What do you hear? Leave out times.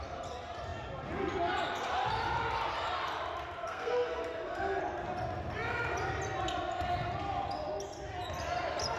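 Basketball being dribbled on a hardwood gym floor during live play, under continuous shouting and chatter from players and spectators, echoing in a large gymnasium.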